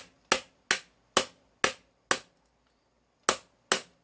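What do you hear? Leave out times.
Hammer blows on the top end of an old wall-fan's electric motor.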